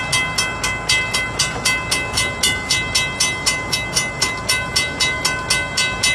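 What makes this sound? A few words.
crossing bell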